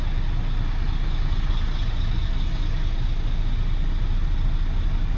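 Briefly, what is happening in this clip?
Tractor-trailer diesel engine running steadily at low revs as the truck creeps along a loading dock.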